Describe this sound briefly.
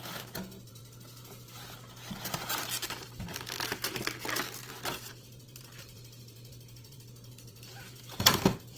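A cardboard Funko Pop box being opened and the figure's clear plastic insert handled.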